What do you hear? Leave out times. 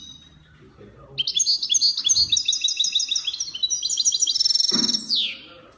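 Recorded songbird twittering.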